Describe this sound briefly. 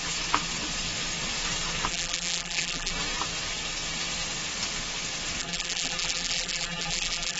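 A few faint, scattered taps of a knife blade against a plastic cutting board as an onion is diced, over a steady background hiss.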